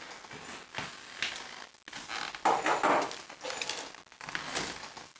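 A few faint knocks and rustles from objects being handled, spread over several seconds.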